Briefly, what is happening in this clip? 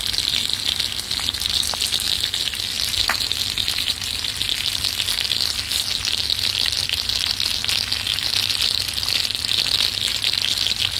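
A whole spice-coated fish frying in oil on a flat pan: a steady sizzle with fine crackling pops as it roasts.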